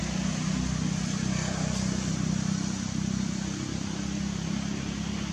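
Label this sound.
vehicle engine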